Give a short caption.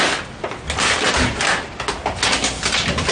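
Bagged food being taken out of an open side-by-side refrigerator by hand: plastic bags rustling and crinkling, with irregular light knocks and clatters against the shelves.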